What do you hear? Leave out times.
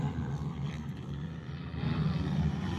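Several motocross dirt bikes racing around a dirt track, their engines running hard together in a steady, loud mix.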